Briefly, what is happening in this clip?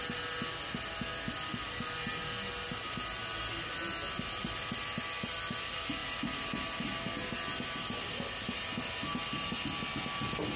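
Hand hammer tapping and chipping at broken tile and mortar rubble: many quick light knocks over a steady hiss.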